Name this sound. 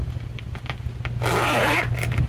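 zipper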